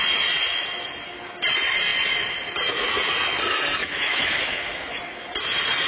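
Pitched horseshoes striking steel stakes: several sharp metal clangs, one every second or two, each ringing and echoing for about a second.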